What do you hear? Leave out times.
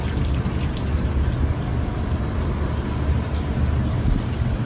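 Steady rushing and splashing of water from a tiered garden fountain, over a heavy, wavering low rumble.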